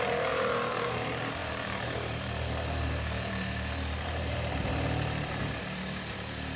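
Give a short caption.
Handheld electric power saw cutting into the plastic top of an IBC tote, a steady motor noise with the blade rasping through the plastic.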